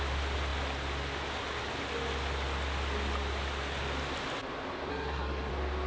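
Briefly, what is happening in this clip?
Steady rushing of a mountain stream.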